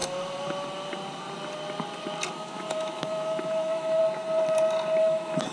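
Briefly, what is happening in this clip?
Zipline trolley pulleys running along the steel cable as a rider goes down the line: a whine that rises in pitch as the rider picks up speed.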